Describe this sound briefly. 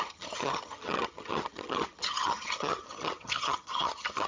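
Close-miked biting and chewing of coloured ice cubes: a rapid, continuous run of sharp crunches and cracks as the ice is bitten off and ground between the teeth.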